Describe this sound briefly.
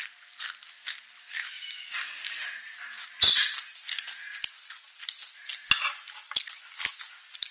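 Close-miked chewing and crunching of crunchy chocolate pillow cookies: many quick, irregular crackles.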